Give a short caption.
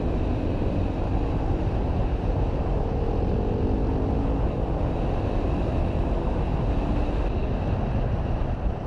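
Single-cylinder enduro motorcycle engine, first running at low revs.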